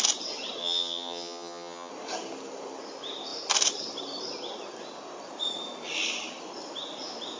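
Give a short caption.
Small woodland birds chirping and singing, many short notes repeated over and over, with a few sharp clicks standing out above them.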